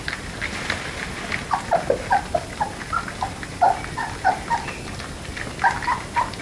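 English Springer Spaniel puppies making short, soft squeaks and whimpers while feeding at a shared bowl, many brief ones in a row from about one and a half seconds in.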